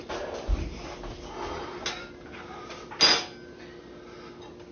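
Dishes and a metal spoon handled on a kitchen counter: a dull knock under a second in, a small click around two seconds, then one loud, sharp, briefly ringing clink a little after three seconds.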